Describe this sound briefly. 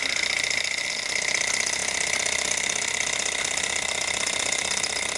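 Small two-piston gamma-type Stirling engine with a glass cylinder running steadily, driving a belt-driven toy generator: a fast, even mechanical rattle of its metal crank and linkages, with a steady high-pitched whine.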